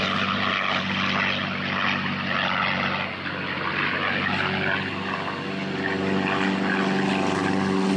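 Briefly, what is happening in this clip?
Propeller-driven piston aircraft flying low past the airfield.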